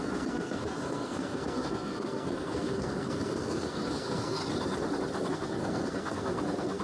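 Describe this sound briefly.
Steam-hauled train running at speed, heard from a carriage window: a steady rumble with rapid clatter of wheels on the track.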